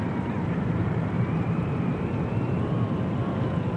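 Steady low rumble of outdoor background noise with a faint high whine that wavers slowly in pitch.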